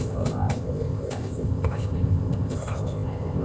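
Metal spatula and fork clicking and scraping on a teppanyaki griddle as fried rice is turned: several sharp clicks at irregular intervals, over a steady low hum and background voices.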